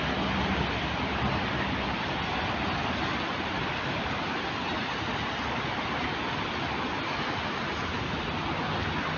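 Steady street traffic noise: an even rumble and hiss of passing vehicles with a faint engine hum underneath.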